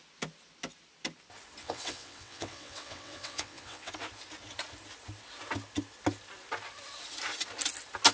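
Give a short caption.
Hoe blade chopping into hard-packed earth.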